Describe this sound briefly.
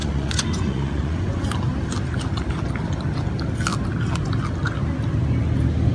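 A steady low rumble.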